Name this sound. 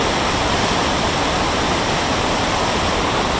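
waterfall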